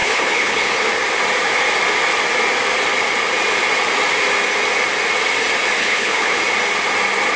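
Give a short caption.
Countertop blender with a glass jar running steadily, puréeing a thick chile adobo of soaked chiles, garlic and vinegar. The mix is thick enough that the blender would not pull it, so more vinegar is poured in while it runs.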